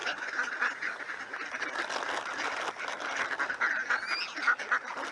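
A flock of ducks quacking continuously, many short calls overlapping one another.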